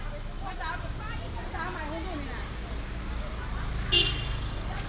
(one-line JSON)
{"title": "Zhongzheng Rd., Hukou Township - Walking on the road", "date": "2017-01-18 11:32:00", "description": "Walking on the road, Through the market, Traffic sound", "latitude": "24.90", "longitude": "121.05", "altitude": "87", "timezone": "Asia/Taipei"}